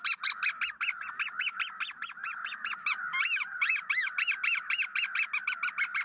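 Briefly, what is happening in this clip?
A predator call sounding a long, fast, evenly repeated run of high squealing distress cries that starts and stops abruptly.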